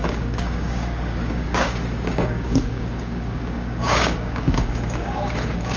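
Plastic shrink wrap being cut and pulled off a cardboard trading-card box: a few sharp taps and clicks, a brief tearing rip about three and a half seconds in, then crinkling plastic. A steady low hum runs underneath.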